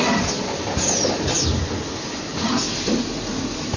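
Automatic kitchen towel roll packing machine running: steady machine noise with irregular sharp mechanical clacks and two short high squeals falling in pitch about a second in.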